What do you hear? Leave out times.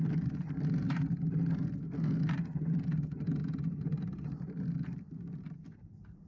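Boat anchor being hauled up by hand.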